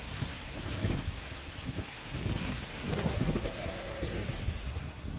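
Wind buffeting the microphone over the steady splashing of a fountain's water curtain falling from an overhead canopy into its basin. A brief falling squeal comes about four seconds in.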